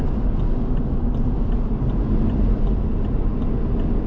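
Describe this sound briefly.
Car driving along a paved road, heard from inside the cabin: steady engine and tyre rumble.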